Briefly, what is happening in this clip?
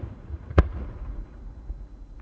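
Large aerial firework shell bursting.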